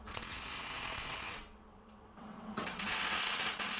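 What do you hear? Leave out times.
Wire-feed (MIG) welder arcing on steel, a crackling buzz in three runs.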